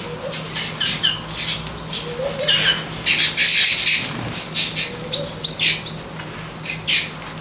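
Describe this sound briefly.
A flock of small seed-eating birds, southern masked weavers among them, chattering and chirping at a seed feeder.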